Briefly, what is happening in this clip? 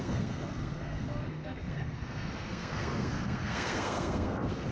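Wind buffeting the microphone over small waves washing onto the beach.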